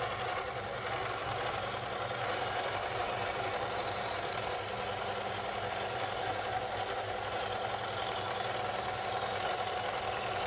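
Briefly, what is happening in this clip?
Inland DB-100 coral band saw running steadily, its thin blade rasping through dead coral skeleton as the piece is fed into it under the water drip feed.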